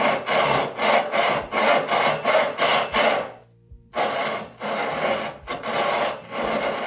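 Hand saw cutting into a wooden board in quick back-and-forth strokes, making a row of closely spaced relief cuts. A run of strokes, a short pause about three and a half seconds in, then another run.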